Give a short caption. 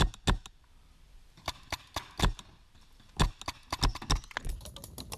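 Magazine-fed paintball marker firing: sharp pops, first a rapid string of about five shots.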